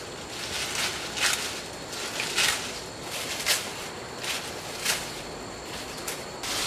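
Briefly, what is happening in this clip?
A large knife slicing through bunches of green leaf thatch.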